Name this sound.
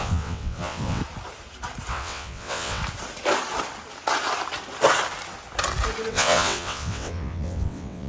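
footsteps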